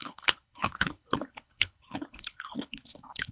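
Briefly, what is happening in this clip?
Close-miked crunching and chewing of an Okdongja ice cream bar's hard milk-and-chocolate coating: bursts of sharp crisp crunches, with quieter chewing between.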